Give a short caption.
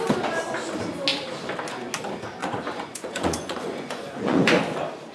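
Foosball played on a Rosengart table: the hard ball struck by the rod figures and banging off the table walls.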